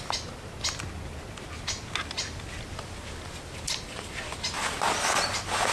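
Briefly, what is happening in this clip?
Handling noise of camera gear and clothing.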